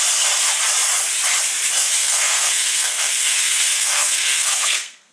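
Compressed-air blow gun with a high-focus nozzle giving a loud, steady hiss as it blasts debris out of a subwoofer motor's voice-coil gap, cutting off abruptly near the end.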